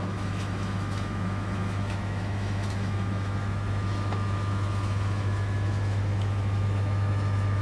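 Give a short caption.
Steady low hum inside a stationary InterCity 225 passenger coach.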